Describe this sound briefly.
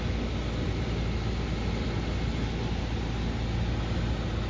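Steady drone of a Cessna 172's piston engine and propeller heard from inside the cabin on approach, an even hum with a constant low note.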